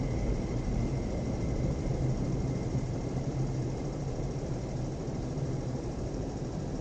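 West Rail Line IKK train pulling out of the platform behind closed screen doors. It gives a steady low running rumble with a hum that slowly fades as it leaves.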